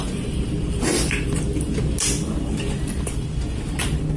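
Close-miked eating sounds from a person chewing, with a short noisy burst about a second in and a sharp click, the loudest sound, a little after two seconds, then a few small clicks.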